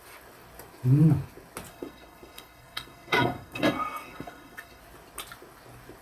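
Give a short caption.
Eating sounds of grilled LA galbi beef short ribs being chewed and gnawed.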